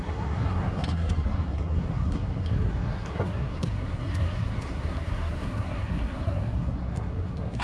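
Steady rumble of street traffic with motorbikes passing on the road beside a charcoal fish grill. A few light metallic clicks come from the wire grill baskets being handled with tongs, and a brief hiss comes near the end.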